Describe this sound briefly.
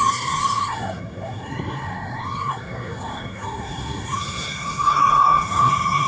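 Homemade RC plane's brushless electric motor and small propeller whining at high throttle. It holds a steady pitch.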